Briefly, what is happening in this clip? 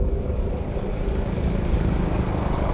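Motorcycle engine running as the bike approaches.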